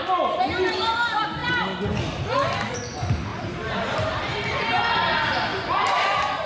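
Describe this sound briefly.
Basketball game sound in a gym: a ball bouncing on the hardwood floor, with players' and spectators' voices calling out and shouting.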